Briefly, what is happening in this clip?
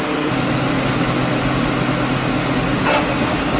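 Flashforge Adventurer 5M Pro core-XY 3D printer running a print: a steady whir of its fans with a motor hum under it that changes note now and then as the print head moves.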